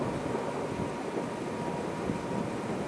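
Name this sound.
wind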